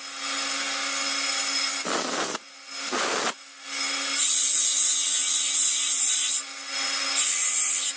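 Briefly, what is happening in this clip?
Steel knife blade ground against a large spinning grinding wheel.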